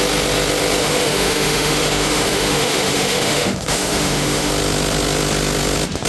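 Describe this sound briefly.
Sustained automatic fire from the firing line, with vehicle-mounted rotary miniguns running as one continuous buzz at an even level.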